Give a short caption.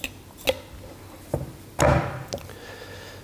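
Butcher's knife and pork belly working on a wooden cutting board: a few light taps and knocks.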